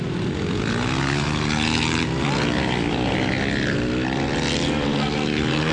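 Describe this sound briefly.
Pit bike engine revving hard, its pitch rising and falling again and again with the throttle as the bike races around a dirt track, heard close up from on the bike.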